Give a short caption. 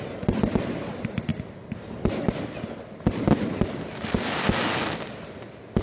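Aerial fireworks display: a rapid, irregular series of shell bursts and bangs.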